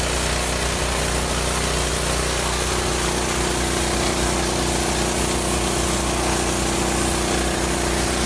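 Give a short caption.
Diesel-fired hot-water pressure washer running steadily, its high-pressure jet hissing as it sprays steaming water against a forklift's wheel and mast, over the steady hum of the washer's motor and pump.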